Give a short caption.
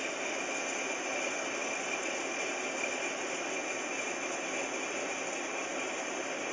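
Miyano ANC-45S CNC lathe running through its machining cycle: a steady mechanical whine with a constant high-pitched tone over a continuous hiss.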